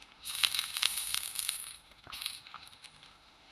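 A Frikadelle frying in butter in a small metal pot on a spirit stove, turned over with a fork: a burst of sizzling about half a second in that lasts a second and a half, then a shorter, weaker spell near the end.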